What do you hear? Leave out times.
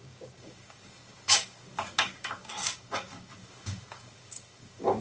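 Scattered light clicks and taps of hands working on an electric guitar and its strings.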